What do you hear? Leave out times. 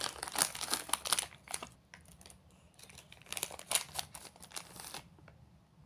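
Plastic candy wrapper crinkling in a child's hands, in two stretches of dense crackle with a pause between them.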